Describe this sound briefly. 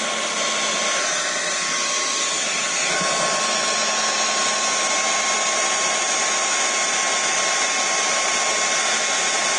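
Small handheld heat gun running steadily, blowing hot air to shrink heat-shrink tubing over wire joints, with a thin steady whine over the blowing.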